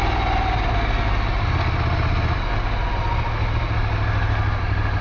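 Ducati Scrambler's air-cooled L-twin engine running steadily on the move, over an even rush of road noise; the engine note shifts briefly about two seconds in.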